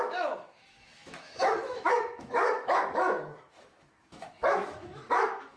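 Dog barking at a balloon in play, about a dozen sharp barks in three bursts with short pauses between them.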